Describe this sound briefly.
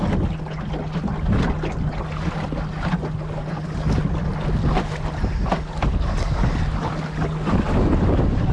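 Wind buffeting the microphone and water splashing and rushing along the hull of a small Puddle Duck Racer sailboat under way in choppy water.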